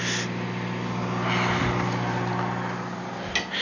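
Microwave oven running with a steady hum, under a faint sizzle from meat frying in a pan. A couple of knife strikes on a cutting board, at the start and near the end, come from an onion being diced.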